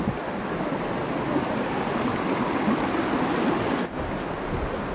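Shallow mountain stream rushing over rocks: a loud, steady rush of water, with one brief dip about three and a half seconds in.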